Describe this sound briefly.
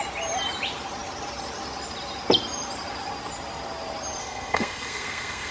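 Birds chirping in the bush, with short scattered calls throughout.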